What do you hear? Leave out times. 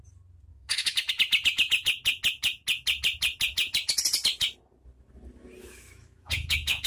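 Kapas tembak bulbul giving its rapid 'tembakan' (shooting) call.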